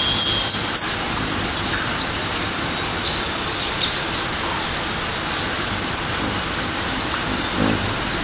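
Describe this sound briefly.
Forest stream rushing over rocks with a steady rush, while songbirds chirp and call throughout.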